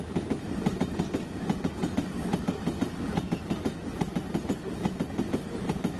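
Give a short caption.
Iron-ore freight train's wagons rolling past close by: a steady rumble of steel wheels on rail with a quick, regular clatter over the rail joints.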